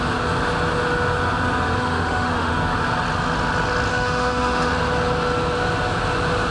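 Diesel farm tractor pulling a silage trailer in a maize harvest, its engine running steadily under load with a constant low drone and steady humming tones. It may be mixed with the other harvest machinery working alongside.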